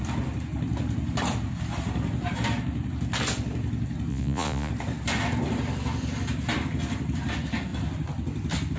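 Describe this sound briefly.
Steady low motor hum, with irregular sharp knocks and clatters as live mud crabs are handled in plastic crates and set on a scale.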